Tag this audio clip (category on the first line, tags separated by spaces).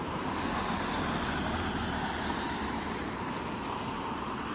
Sound effects > Vehicles
car tampere